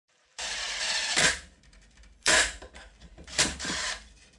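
Cordless drill driving pocket-hole screws into a wooden drawer runner: a short run of just under a second, then several sharp clicks.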